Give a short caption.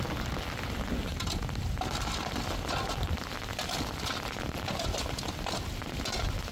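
Heavy rain falling, with many sharp crackles and taps scattered through it.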